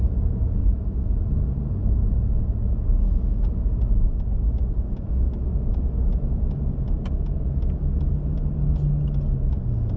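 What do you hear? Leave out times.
A car driving, with a steady low engine and road rumble.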